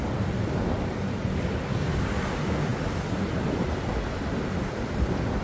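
Ocean surf washing onto a sandy beach, a steady rush of waves, with wind buffeting the microphone in uneven low gusts.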